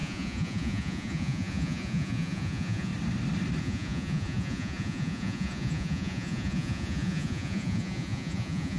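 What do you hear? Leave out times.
Portable butane gas stove burning steadily under a pot of boiling stew: an even, low rumble of the burner flame with the pot simmering.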